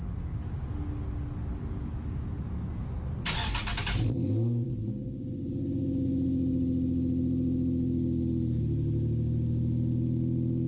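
Nissan 350Z's 3.5-litre V6 cold-started through test pipes in place of the catalytic converters, with the exhaust almost straight piped. A low rumble comes first, then a short burst of starter cranking a little under four seconds in; the engine catches with a rev flare and settles into a loud, steady fast idle.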